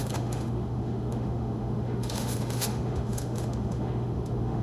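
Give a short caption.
Plastic shrink wrap on a 4K Ultra HD Blu-ray case crinkling and clicking faintly as the case is handled and turned over in the hands.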